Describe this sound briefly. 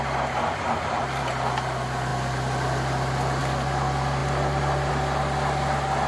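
Engine of the camera vehicle following the cyclist running steadily at speed, with wind and road noise.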